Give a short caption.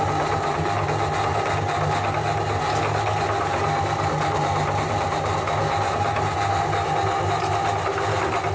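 Cast-iron meat grinder crushing biscuits into powder, a steady grinding sound with fine crackle over a constant hum.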